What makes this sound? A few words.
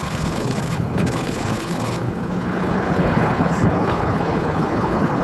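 traffic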